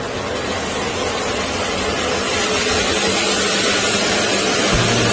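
Loud, steady rushing of air from a workshop fan, growing gradually louder, with a low steady hum joining about four and a half seconds in.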